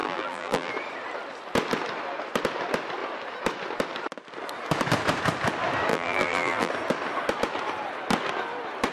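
Fireworks display: rapid sharp cracks and pops from bursting shells over a continuous hiss, the sound breaking off for an instant about halfway through.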